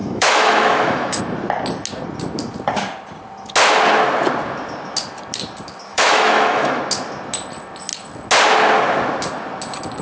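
Glock 24 pistol in .40 S&W fitted with a compensated barrel firing four slow aimed shots, two to three seconds apart, each trailing off in echo. Fainter sharp cracks sound between the shots.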